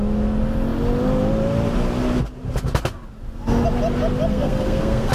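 Turbocharged 2.5-litre five-cylinder engine of a heavily modified Ford Focus RS, heard from inside the cabin, pulling hard under full throttle. The revs climb steadily and drop at a gear change about two and a half seconds in, with a couple of sharp cracks. They climb again from lower revs, and another crack and gear change come near the end.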